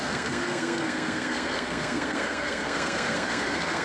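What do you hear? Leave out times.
OO gauge model trains running on the layout's track: a steady whirr of small electric motors and wheels, with scattered clicks over rail joints.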